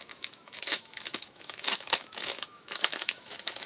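Clear cellophane packaging crinkling and rustling in short, irregular bursts as hands open it and handle the paper ephemera inside.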